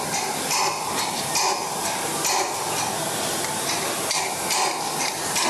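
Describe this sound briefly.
Irregular metal clinks and ticks of a wrench working the bolts that hold the crusher's blades, over a steady noisy background hiss.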